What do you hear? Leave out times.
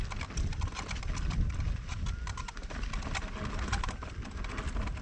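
KingSong S22 electric unicycle ridden over a dirt trail: a steady low rumble with frequent irregular clicks, knocks and small squeaks from the suspension, which come from dust getting into its rubber stoppers.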